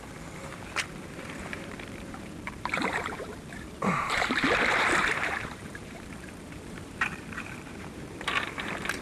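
Water splashing at the surface, a short splash a little over two seconds in and a louder one lasting about a second and a half about four seconds in, with a few sharp clicks before and after.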